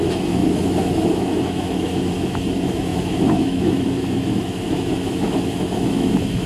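Wet microfiber wash cloth rubbing and swishing over soap-foamed car paint, over a steady low mechanical hum. The sound cuts out for an instant near the end.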